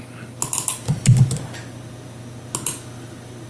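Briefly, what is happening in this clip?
Computer keyboard typing in short, scattered bursts of keystrokes with pauses between them.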